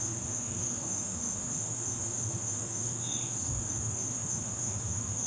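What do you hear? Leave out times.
A steady, high-pitched insect chorus.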